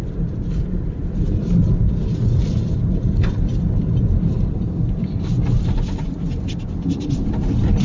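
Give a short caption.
Car cabin noise while driving on an unpaved dirt road: a steady low rumble of tyres and engine, with scattered sharp clicks and ticks.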